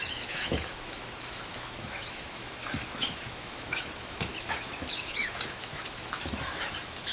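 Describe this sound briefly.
Small dogs playing with squeaky toys.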